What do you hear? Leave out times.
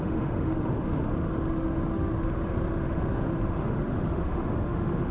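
Benelli 600 motorcycle engine under full throttle, its note climbing steeply.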